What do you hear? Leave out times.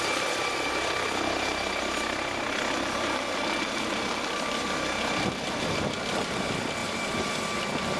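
Twin-turbine MD 902 Explorer (NOTAR) air ambulance helicopter lifting off and climbing away. The rotor and engine noise is loud and steady throughout.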